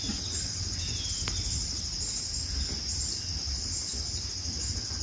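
Steady, high-pitched insect chorus, with a low rumble underneath and a single faint click about a second in.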